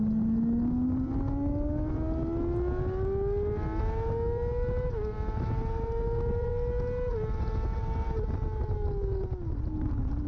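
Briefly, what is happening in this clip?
Sport motorcycle engine heard from on board at full track pace.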